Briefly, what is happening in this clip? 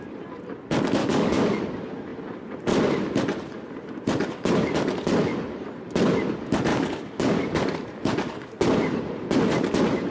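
Fireworks display.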